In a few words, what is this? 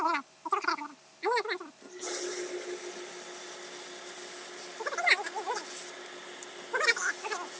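steam iron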